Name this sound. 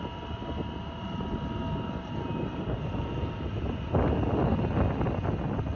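wind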